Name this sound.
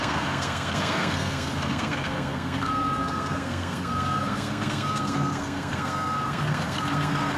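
backup alarm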